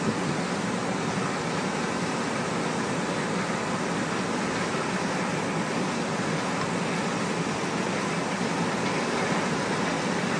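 Steady, even drone of harvest machinery running: combine and tractor engines and grain-handling gear working while the combine unloads on the go into a grain cart.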